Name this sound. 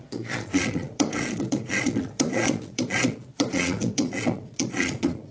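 file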